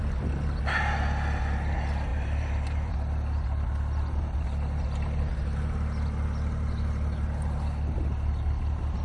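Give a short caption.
Tractor engine idling steadily.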